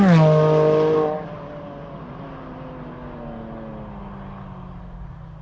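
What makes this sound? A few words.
race car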